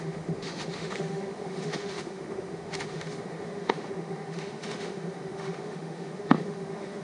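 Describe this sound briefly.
A steady buzzing hum throughout, with irregular clicks and taps of footsteps on the trail scattered over it.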